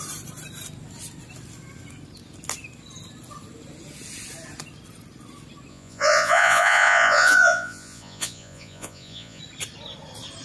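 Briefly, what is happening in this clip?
A rooster crowing.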